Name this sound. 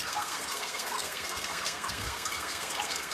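water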